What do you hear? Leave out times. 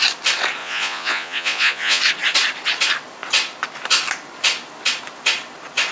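Small plastic spoon stirring powdered candy mix and water into a paste in a plastic tray.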